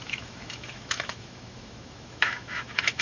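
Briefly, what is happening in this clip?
Scattered light clicks and taps of small hard plastic parts being handled.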